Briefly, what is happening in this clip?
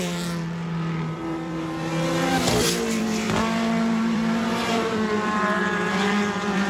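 Dirt-track race car engines running laps on a clay oval, their pitch rising and falling as the cars accelerate out of the turns and lift into them.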